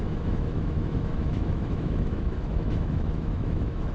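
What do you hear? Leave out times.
Heavy wind rush on the mic at highway speed over the steady drone of a bored-up Yamaha NMAX scooter engine, its speed slowly rising.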